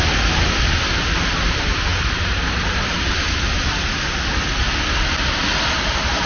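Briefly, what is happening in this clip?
Wind buffeting the microphone as a steady low rumble, over an even hiss of rain and wet outdoor ambience.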